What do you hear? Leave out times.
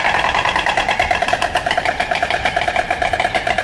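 Marabou stork clattering its bill: a fast, even rattle that slowly fades.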